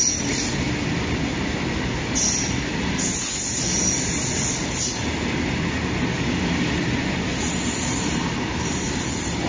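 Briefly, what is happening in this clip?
Freight train of BTPN petroleum tank wagons rolling past close by: a steady rumble and clatter of wheels on rail. Bursts of high-pitched wheel squeal come and go over the first two-thirds.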